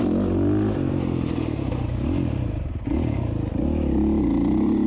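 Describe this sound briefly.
Motocross bike engine heard on board while riding a track, revving up and down with throttle and gear changes, the throttle shutting off briefly several times.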